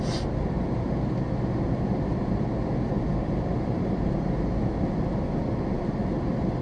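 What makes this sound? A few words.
car interior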